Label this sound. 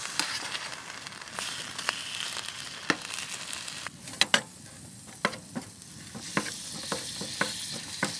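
frying food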